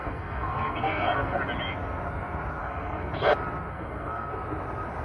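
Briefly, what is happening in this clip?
Steady low background rumble.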